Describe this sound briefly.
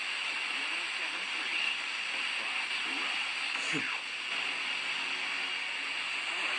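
FM radio tuned to 107.3 MHz, one channel off a strong station on 107.1: steady hiss with the station's programme breaking through distorted underneath. It is adjacent-channel spill from 107.1, which the owner takes as a sign that the radio's tuning is poorly calibrated.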